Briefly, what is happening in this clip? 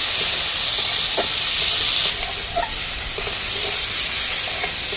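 Chopped potatoes and carrots sizzling in oil in a metal karai, with a metal spatula scraping and clinking against the pan now and then as they are stirred.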